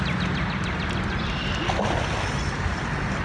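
Steady rush of river water with wind buffeting the microphone, a run of faint quick ticks in the first second, and one short knock about two seconds in.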